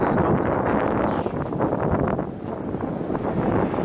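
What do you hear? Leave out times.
Wind buffeting the camera microphone on an open beach.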